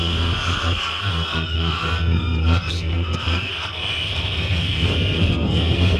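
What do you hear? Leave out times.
Experimental musique concrète built from several tracks layered on tape, with no samples or effects. A dense texture of a steady high band over a low pulsing drone, with voice-like sounds mixed in, thinning out briefly a few times.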